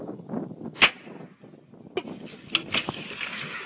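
Water splashing, with one loud sharp smack about a second in. From about two seconds comes a steady rush of water spray with several knocks, as from a boat's hull running over waves. A few short squeals come right at the end.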